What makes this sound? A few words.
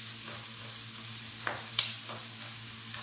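frying pan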